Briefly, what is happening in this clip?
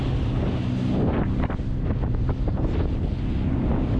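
Outboard motor of a Zodiac inflatable boat running steadily under way, with wind on the microphone.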